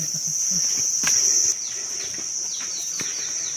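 Insects shrilling in one steady high drone. About halfway through, a bird gives a quick run of short falling chirps.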